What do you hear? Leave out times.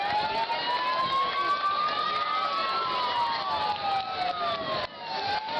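Several emergency-vehicle sirens wailing together.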